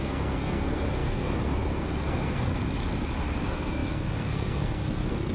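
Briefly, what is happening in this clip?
Motorbike engine running steadily while cruising along, with wind and road noise rushing across the microphone.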